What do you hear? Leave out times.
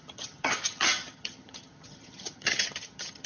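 A deck of tarot cards being shuffled by hand: a run of quick, irregular card flicks and slaps.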